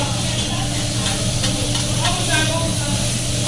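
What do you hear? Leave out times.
Meat and vegetables sizzling on a hot teppanyaki steel griddle, with occasional light clicks and scrapes of the chef's metal spatula, over a steady low hum. Short voices call out a few times in the background.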